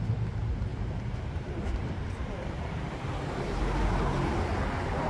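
Street ambience: a motor vehicle runs by with a low hum that fades out, then the chatter of people talking nearby rises in the second half.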